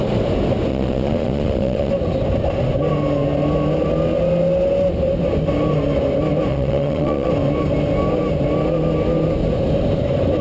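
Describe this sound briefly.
Peugeot rally car's engine heard from on board, running hard with its pitch wavering slightly.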